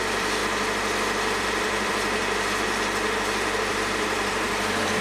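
Heavy truck idling: a steady, even mechanical hum that does not change.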